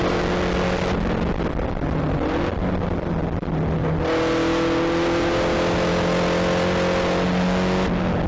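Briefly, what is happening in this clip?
Onboard sound of a Spec Racer Ford's 1.9-litre Ford four-cylinder engine at racing speed.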